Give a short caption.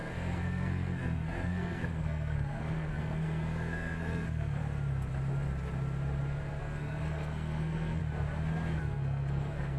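A car being driven: steady engine and road noise, with the engine note shifting gently and a faint whine that slowly rises and falls.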